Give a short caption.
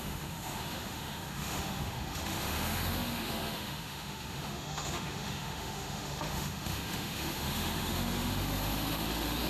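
JCB backhoe loader's diesel engine running under load, revving up and down repeatedly as the machine works.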